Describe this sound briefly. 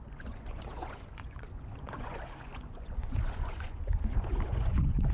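Kayak paddle strokes.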